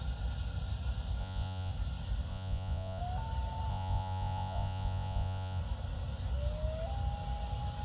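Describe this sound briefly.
Outdoor roadside ambience picked up by a police body-camera microphone: a steady low rumble of wind and traffic noise.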